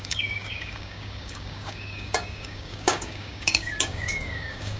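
A metal fork clinking against a ceramic plate a few separate times as the plate is handled and set down.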